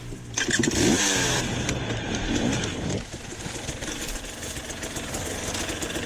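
KTM dirt bike engine running and being revved, its pitch rising and falling with the throttle, loudest about a second in, then settling to a steadier run.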